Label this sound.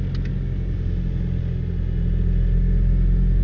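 car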